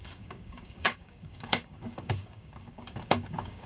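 Handling noise of a mains cable being fed into a plastic electrical enclosure: about half a dozen sharp clicks and taps at irregular intervals, the loudest about a second in, about three seconds in and near the end.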